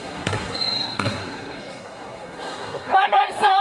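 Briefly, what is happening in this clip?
Basketball game in a gymnasium: the ball bouncing on the hardwood court among spectators' talk and shouts, with the hall's echo.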